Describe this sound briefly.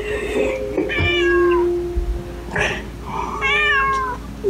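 Domestic cat meowing at a closed door, begging to be let outside: about three drawn-out meows, faint, with a few short light clicks between them.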